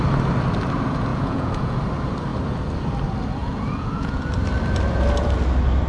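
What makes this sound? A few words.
truck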